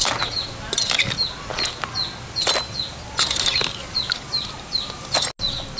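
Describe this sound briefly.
Live crabs clattering and clicking as they are handled with tongs in a woven bamboo basket and a plastic tub.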